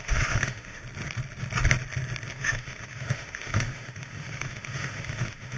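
Skis hissing through deep powder snow, with wind rumbling on the microphone and several louder thumps as the skier rides over bumps.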